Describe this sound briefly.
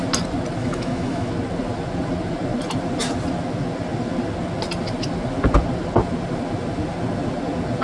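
Kitchen utensils clinking and tapping: a plastic citrus juicer and bowl handled, and a metal spoon in a glass mustard jar, giving a dozen or so short, sharp clicks over a steady low hum.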